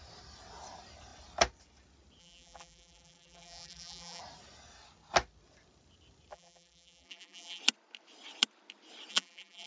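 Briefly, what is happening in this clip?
A scoring tool drawn along the grooves of a Scor-Pal scoring board, scoring lines into paper. A couple of single sharp clicks come first.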